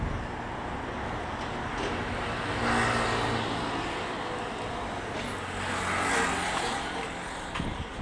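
Road traffic passing close by, a steady hum that swells twice as vehicles go past, about two and a half seconds in and again past the middle.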